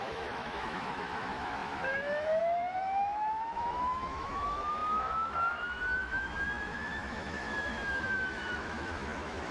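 Police siren winding slowly up in pitch from about two seconds in for around five seconds, then easing slightly down near the end, over steady traffic noise.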